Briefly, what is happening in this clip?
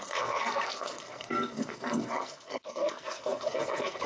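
Apple pancakes frying in hot oil in a frying pan over medium heat.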